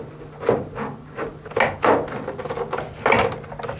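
Plastic idler pulley bracket and its spring being handled and pressed into position on a dryer's chassis: about six short plastic knocks and scrapes.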